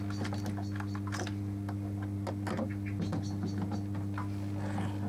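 Light, irregular clicks and taps of a 3D-printed nylon 00-gauge model coach being handled: uncoupled from the coach beside it and lifted off the rails. A steady low hum runs underneath.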